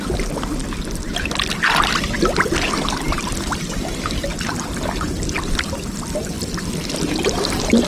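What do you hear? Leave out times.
Water splashing and trickling in short, scattered bursts.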